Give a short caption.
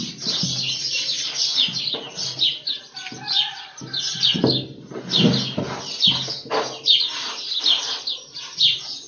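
Many small birds chirping and twittering without pause. A few louder, deeper noises break in now and then.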